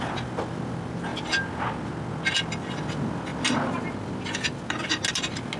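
Scattered light metallic clicks and clinks of soft copper tubing shifting and being bent in a hand 1/2-inch conduit bender, with a quick run of clicks about four and a half seconds in.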